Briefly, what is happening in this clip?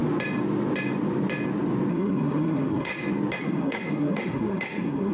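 Hand hammer striking a red-hot steel knife blade on a steel anvil in quick runs of three to five ringing blows with short pauses between them. A steady low hum runs underneath.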